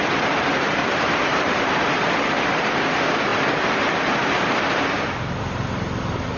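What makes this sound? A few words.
rain and stream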